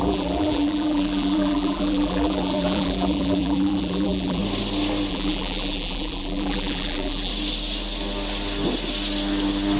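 Snowboard edges scraping and hissing over packed snow as the rider turns, with a steady droning hum of several tones underneath.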